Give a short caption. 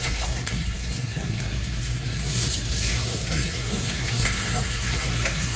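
Kitchen faucet running into a sink while hands are washed under it, with small splashes and clicks, over a steady low hum.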